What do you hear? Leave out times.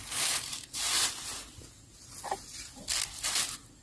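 Dry plant material being worked by hand.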